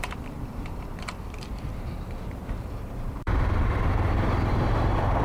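Honda CRF250L single-cylinder four-stroke engine idling low, with a few light clicks in the first second or so. After an abrupt cut about three and a half seconds in, the bike is under way, and the engine and wind noise are much louder.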